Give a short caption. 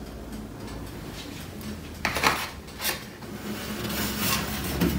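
A few faint clinks and knocks as stoneware ramekins in a glass pie dish are handled.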